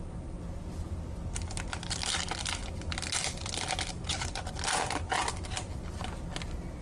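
A baseball-card pack's wrapper being torn open and crinkled by hand: crackling and tearing starting about one and a half seconds in, loudest about four and a half seconds in.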